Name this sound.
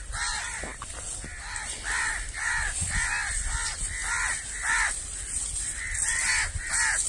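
crow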